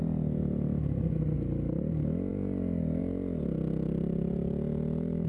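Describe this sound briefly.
Honda four-stroke single-cylinder dirt bike engine running under the rider, its pitch rising and falling over and over as the throttle is opened and closed.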